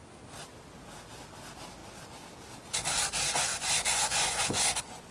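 Charcoal stick scraped rapidly back and forth across paper in quick shading strokes. The scratching starts about three seconds in and stops about two seconds later.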